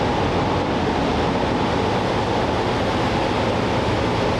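Steady loud rush of air from the dyno cell's big cooling blower running, with no change in pitch or level.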